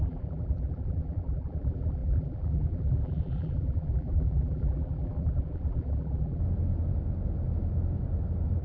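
Steady road and engine noise inside a pickup truck's cab cruising on the highway: a low drone with an even hiss above it.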